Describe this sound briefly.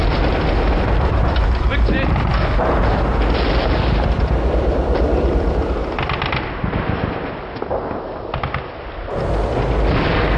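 War-film battle soundtrack.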